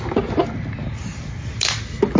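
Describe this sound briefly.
Small plastic pieces of a Miniverse miniature toy kitchen clicking and tapping as its tiny drawer, fridge and accessories are handled, in scattered sharp clicks over a low steady hum.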